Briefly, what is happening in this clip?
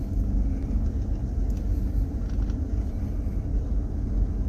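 Hyundai car heard from inside the cabin while driving slowly: a steady low rumble of engine and road noise.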